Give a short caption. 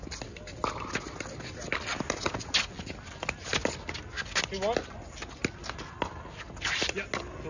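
Pickleball rally: sharp, irregular pops of paddles striking the plastic ball and the ball bouncing on the hard court, with players' voices now and then.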